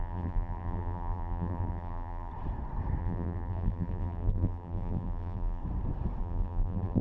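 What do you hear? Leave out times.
Wind buffeting a chest-mounted action camera's microphone while riding a bicycle on a paved road, a steady low rumble.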